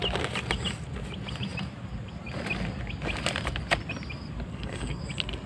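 Gloved hands crumbling potting soil into a plastic nursery bag: scattered soft patters, taps and rustles. A bird chirps repeatedly in the background.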